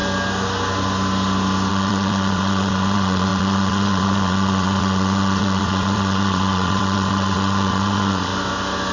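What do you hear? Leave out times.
Tormach 770MX CNC mill running its first pass of a roughing program at a deliberately conservative feed: spindle and axis drives hum steadily while a flood-cooled end mill cuts an aluminum block held out in a MicroARC 4 rotary fourth axis.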